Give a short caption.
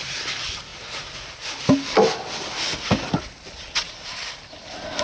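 Short logs being set down onto a wooden trailer deck and knocking against each other: a run of sharp wooden knocks.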